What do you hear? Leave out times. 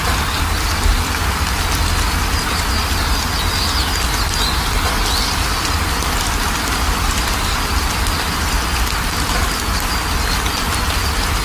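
Steady rain-like hiss with rapid, high chirps running through most of it, as of rain with birdsong.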